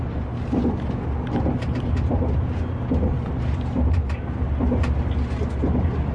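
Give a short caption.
Cabin noise of a 700 series Shinkansen train running: a steady low rumble with irregular light clicks and knocks.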